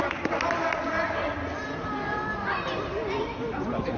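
A quick run of about six sharp cracks within the first second, then children's shouts and chatter in a large indoor sports hall.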